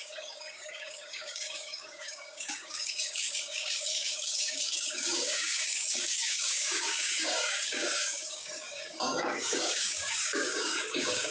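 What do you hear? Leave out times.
Pork in shrimp paste sizzling in a pan while a spatula scrapes and clatters against it in stirring.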